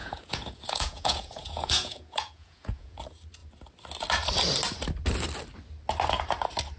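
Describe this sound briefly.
Hands fitting AA batteries into a plastic RC transmitter's battery compartment: irregular sharp clicks and taps with short bursts of rustling and crinkling, broken by pauses.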